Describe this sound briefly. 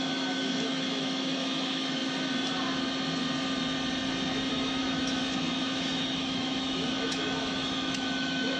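Rice-flour crackers deep-frying in a large wok of bubbling oil, with scattered faint crackles, under a loud steady mechanical hum.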